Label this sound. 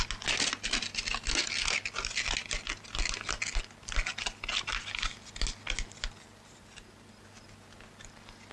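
paper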